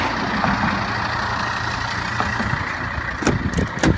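Car engine idling close by with a steady low rumble. About three and a half seconds in, a sharp click as the car's door latch is opened.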